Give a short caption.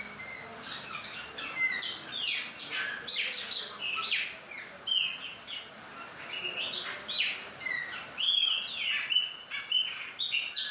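Caged chopi blackbirds singing: loud, varied whistled notes and rapid chattering phrases in bouts, with short pauses between them, over a steady background hiss.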